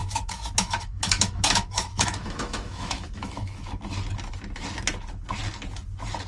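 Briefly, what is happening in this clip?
Nut driver turning the worm screw of a hose clamp to tighten it: rapid clicking and scraping in irregular runs, with handling knocks between.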